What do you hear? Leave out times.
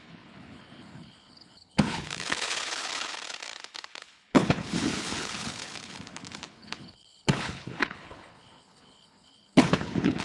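Dominator DMP345 '5 inch Fancy Tails to Break' 1.4G consumer firework cake firing.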